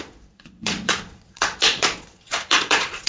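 A deck of tarot cards being shuffled and handled: a string of short, irregular papery slaps and rustles starting just after the beginning.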